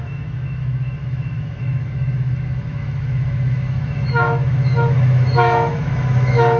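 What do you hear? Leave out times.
Two EMD GT26CW diesel locomotives passing, with their EMD 645 two-stroke diesel engines droning and an air horn sounding.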